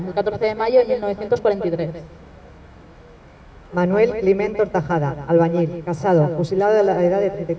Burjasot, Valencia, España - Acto por la República
Acto por la República